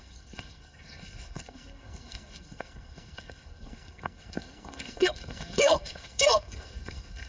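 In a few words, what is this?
footsteps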